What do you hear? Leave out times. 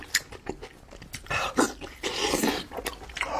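Close-miked eating of spiced sheep's head meat: wet chewing, biting and lip-smacking, with sticky squelches as oily fingers pull the meat apart. A handful of louder wet bursts stand out among the steady small clicks.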